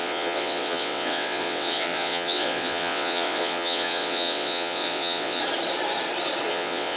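A small bird calling repeatedly, with short high chirps that come faster, about four a second, in the second half, over steady outdoor background noise.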